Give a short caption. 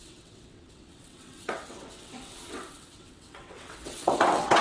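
Rattlesnake rattling in bursts, a high dry buzz, while it is pinned with snake tongs and being tubed. Knocks and scrapes of the tongs and plastic tube against the floor.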